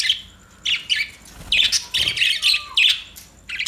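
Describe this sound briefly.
A flock of budgerigars chattering: repeated bursts of fast, scratchy chirps and warbles with short pauses between them, and a few brief whistles.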